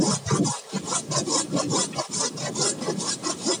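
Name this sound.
rasping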